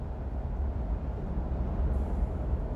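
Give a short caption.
Steady low rumble of road and engine noise inside a moving car's cabin, with a woman's voice talking on and off over it.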